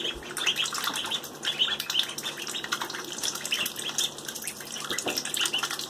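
Ducklings peeping over and over, with light splashing and dabbling as they swim and feed in a shallow tub of water.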